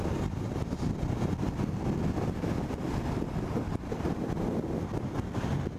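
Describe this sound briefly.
Steady wind rushing over a motorcyclist's helmet microphone while riding, with the motorcycle's engine and road noise underneath.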